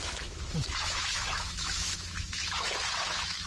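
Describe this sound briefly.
Hands groping and sloshing in shallow muddy water, with irregular splashes and trickles.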